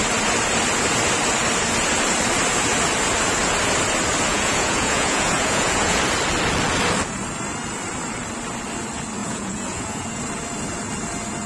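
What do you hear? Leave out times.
FPV racing drone's motors and propellers heard through the phone mounted on the drone: a steady, loud rushing noise with a faint high whine and slight shifts in motor pitch. The level jumps abruptly a few times.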